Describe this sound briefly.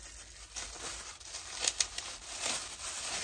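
Cassette gas stove burner running steadily under an aluminium kettle, a low rumble with faint tones from the heating kettle.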